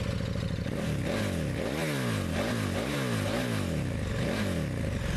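KTM 1290 Super Duke R's V-twin, breathing through an SC Project exhaust with the dB killer fitted, idles, then is revved in a run of quick throttle blips about two a second before dropping back to idle near the end.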